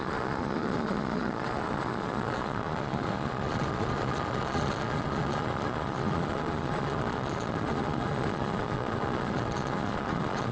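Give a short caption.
Electric motor and propeller of a small FPV model plane whining over a steady rush of wind on the onboard camera's microphone.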